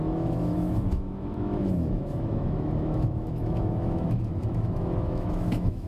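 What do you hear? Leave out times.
BMW F30 330i's turbocharged four-cylinder engine heard from inside the cabin under hard driving, its note rising and falling in pitch.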